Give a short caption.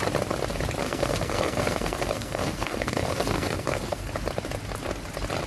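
Light rain falling into a shallow puddle.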